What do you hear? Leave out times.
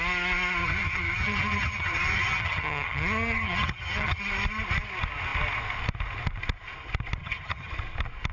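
Motocross bike's engine revving hard on a dirt track, its pitch climbing and dropping back again and again as the rider works through the gears and the throttle.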